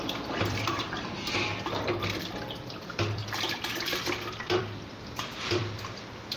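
Soaked dried apricots, dried plums and tamarind with their soaking water being poured from a steel bowl into a steel grinder jar: liquid trickling and dripping, with irregular wet plops and small taps as pieces of fruit drop in.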